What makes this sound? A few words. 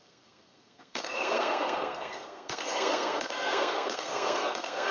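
pistol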